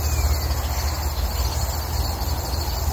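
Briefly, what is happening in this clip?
A steady chorus of insects, several high, thin tones holding unbroken, over soft intermittent rustling of tomato vines being picked through.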